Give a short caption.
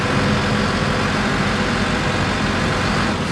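City bus engine running as the bus drives, a steady hum heard from inside the passenger cabin.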